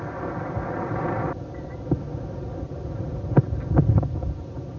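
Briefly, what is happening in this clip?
Crowd murmur at a cricket ground heard through an old television broadcast.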